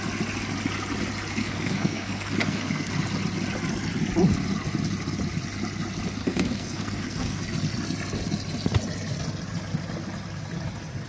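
Pond water gushing from a pipe and splashing steadily into water standing in a concrete pit, a continuous rushing splash.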